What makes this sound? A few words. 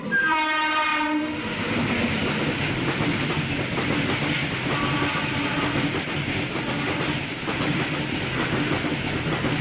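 train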